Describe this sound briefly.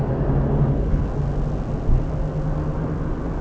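A vehicle engine running steadily at low revs, heard as a constant low hum.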